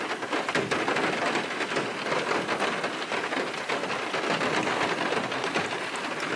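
Light rain pattering on the car roof, heard from inside the cabin: a steady patter of small irregular ticks over a soft hiss.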